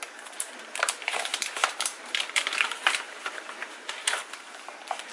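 Plastic bag of vegetables crinkling and crackling irregularly as hands pull and pick at it, struggling to tear it open.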